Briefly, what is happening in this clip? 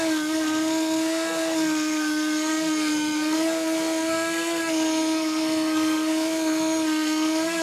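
Chainsaw cutting through a thick tree trunk.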